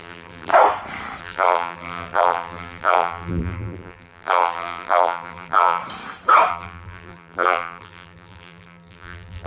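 Dog barking repeatedly: about a dozen sharp barks, mostly in a steady run about two-thirds of a second apart, then a pause and two more near the end. A low thud sounds about three and a half seconds in.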